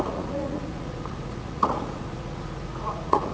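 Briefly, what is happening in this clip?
Tennis rally on a clay court.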